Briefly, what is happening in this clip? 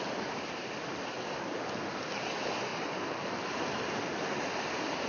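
Steady rushing noise of wind and small waves at the water's edge, with no distinct engine or horn.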